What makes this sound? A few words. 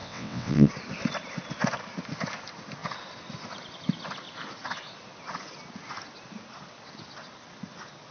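hooves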